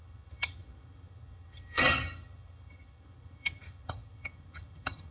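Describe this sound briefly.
Silicone spatula scraping and mashing butter and powdered sugar against a glass mixing bowl, with scattered soft ticks. Three sharper glass knocks stand out.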